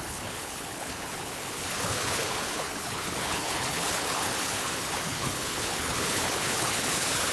Whitby, UK - Rising tide ...
Incoming tide ... open lavaliers on t bar fastened to fishing landing net pole ...